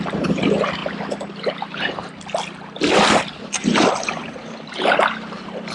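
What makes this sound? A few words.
water waves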